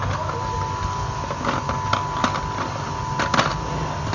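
Motorcycle clutch plates, steel and friction discs, clinking as they are handled and stacked on a plastic stool: about eight sharp clinks, the loudest near the start and around three and a half seconds in.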